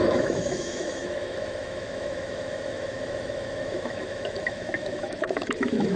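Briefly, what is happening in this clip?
Scuba diver breathing underwater through a regulator.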